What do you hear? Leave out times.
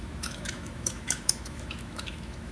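Gum chewing close to the microphone: a string of irregular wet clicks and smacks, a few sharper than the rest, over a low steady background hum.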